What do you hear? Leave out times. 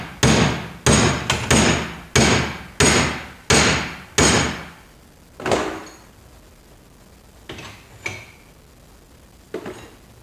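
Claw hammer striking a galvanized steel flat bar clamped in a bench vise, bending it over to 90 degrees.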